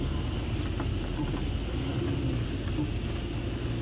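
Heavy truck's diesel engine running steadily, heard from inside the cab, with a few light clicks.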